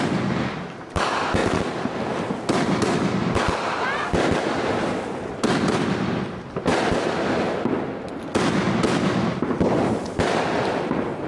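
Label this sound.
firework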